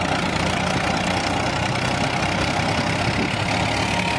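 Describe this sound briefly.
Al-Ghazi tractor's diesel engine running steadily under load while it drives a wheat thresher, the thresher's whirring mixed in with the engine.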